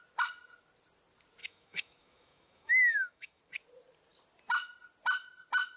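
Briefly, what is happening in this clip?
Short-reed mouth-blown white-fronted goose call sounding clucks (clacking).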